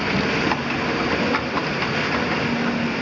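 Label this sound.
hydraulic breaker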